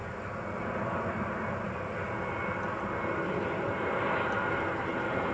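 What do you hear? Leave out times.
Airbus A320 airliner on final approach, its jet engines making a steady rushing noise that grows louder as it comes nearer.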